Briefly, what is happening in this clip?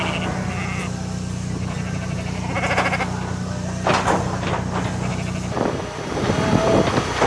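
Sheep bleating several times over a steady low motor hum.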